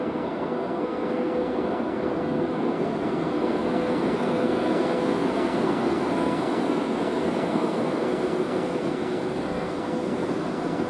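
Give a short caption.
Freight train of hopper wagons behind a VL80K electric locomotive rolling past close by: a steady loud rumble and clatter of wheels on the rails, with a steady tone running through it.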